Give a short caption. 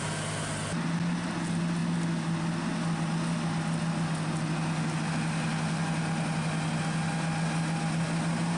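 John Deere 8R-series tractor six-cylinder diesel engines running steadily under load while pulling reversible ploughs through the soil.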